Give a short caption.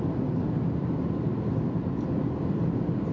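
Steady cabin noise inside a Boeing 737-800 during descent: rushing air along the fuselage blended with the low hum of its CFM56-7B engines, with a faint steady tone above it.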